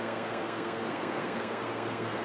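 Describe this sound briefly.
Steady rushing roar of an underground subway station, with a low hum underneath and no change in level.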